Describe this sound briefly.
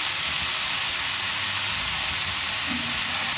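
Diced eggplant and onion sizzling steadily in hot oil as they are stir-fried in a pan with a wooden spatula.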